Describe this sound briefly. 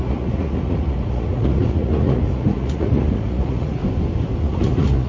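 Tokyu 8500 series train running, heard from inside the front car: a steady low rumble with scattered wheel clacks over rail joints.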